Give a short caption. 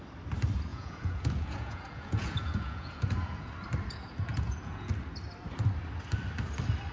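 Basketballs bouncing on a hardwood gym floor during a game: irregular dull thumps, with short high sneaker squeaks scattered through.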